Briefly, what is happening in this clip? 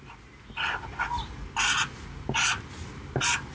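Black Sharpie marker drawing on paper: a series of short strokes in quick succession.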